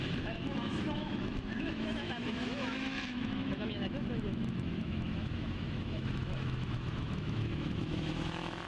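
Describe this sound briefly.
Motorcycle engines running on a road-racing circuit, a continuous loud din.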